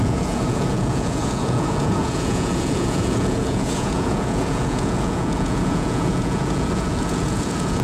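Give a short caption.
Steady noise heard from inside a car driving through a heavy storm: tyres on the wet road and wind and rain on the car, with rain pattering on the body and windshield.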